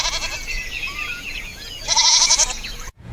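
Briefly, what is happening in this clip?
Bleating.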